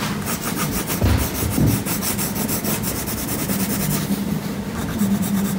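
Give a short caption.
Colored pencil drawing on paper: faint, continuous scratchy strokes of shading.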